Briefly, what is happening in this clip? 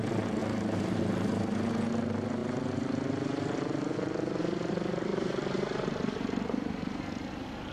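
Helicopter flying low overhead, its rotor and engines running loud and steady.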